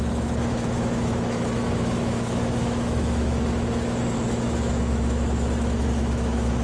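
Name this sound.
engine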